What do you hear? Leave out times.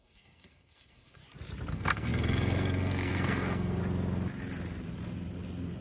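Small petrol engine of a garden machine running steadily.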